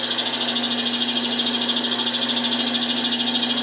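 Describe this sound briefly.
Wood lathe running steadily at speed: a constant motor hum with a high whine, while a piano wire is held against the spinning wooden bottle-stopper blank to burn dark lines into it.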